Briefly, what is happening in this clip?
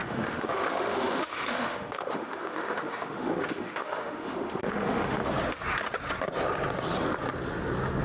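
Skateboard wheels rolling over sidewalk concrete, broken by repeated sharp clacks of the board striking the pavement.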